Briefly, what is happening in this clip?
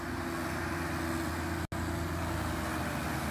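Diesel engines of Mahindra tractors running hard under heavy load, dragging a trolley loaded with poplar logs out of mud.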